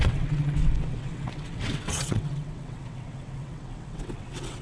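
A steady low mechanical hum, with a few short scrapes or clicks: about a quarter second in, twice around two seconds in, and once near the end.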